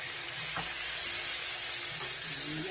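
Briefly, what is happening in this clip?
Boiled chicken pieces, garlic and onion sizzling steadily in hot oil in a metal wok as they are sautéed, stirred with a metal spatula that clacks and scrapes against the pan several times.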